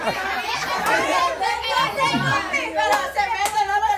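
A small group of adults talking over one another and laughing. A few sharp taps come about three seconds in.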